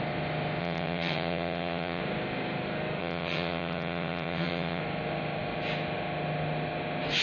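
R46 subway train standing in the station, its on-board equipment running with a steady hum and whine. Near the end a loud hiss starts.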